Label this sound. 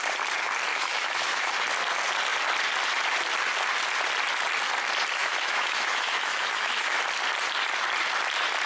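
audience applause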